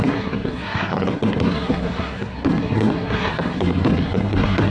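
Fireworks display: a quick, uneven run of sharp bangs and crackling pops from bursting shells, several a second, over a low rumble.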